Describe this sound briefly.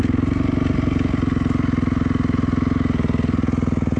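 2006 Honda CRF450R's single-cylinder four-stroke engine running under riding load. Its pitch rises and falls as the throttle is opened and closed.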